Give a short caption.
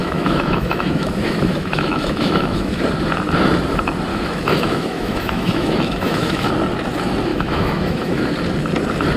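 Honda Tornado 250's single-cylinder engine running steadily under wind noise on the microphone, with many short knocks and rattles.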